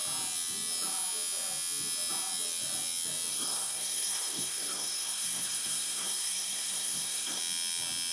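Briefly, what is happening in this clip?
Electric tattoo machine running steadily with a high, even buzz while lining an outline.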